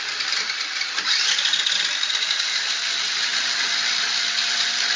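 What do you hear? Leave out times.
Electric drive motor and gears of a cheap hobby RC car, run through its speed controller, spinning with a steady whine.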